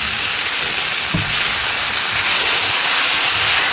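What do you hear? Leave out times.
Sliced peppers and onions gently sautéing in a fry pan with a steady sizzle, stirred with a slotted spatula that scrapes lightly against the pan a few times.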